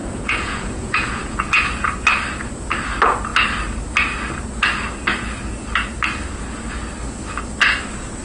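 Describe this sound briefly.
Wooden rolling pin rolling out dough on a table.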